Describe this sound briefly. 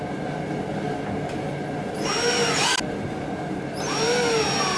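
Cordless drill driving fine-thread pocket-hole screws into a cherry face frame.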